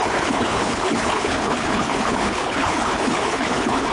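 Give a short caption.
The South Fork Skokomish River flowing: a steady rush of moving water.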